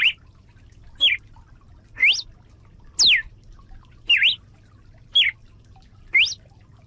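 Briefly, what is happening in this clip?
Red-cowled cardinal (galo-de-campina) singing.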